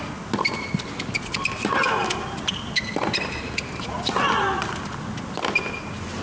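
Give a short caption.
A tennis rally.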